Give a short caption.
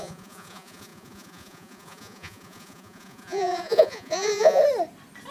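A baby laughing.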